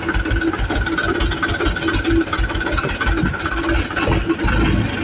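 Light cargo truck's engine running steadily at low revs as the truck crawls through deep ruts, with a few knocks about two-thirds of the way through and a louder surge near the end.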